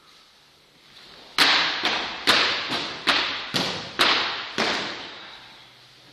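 Plastic training swords striking in a fast exchange: about eight sharp clacks in quick succession, roughly two a second. Each one rings out briefly in the hall.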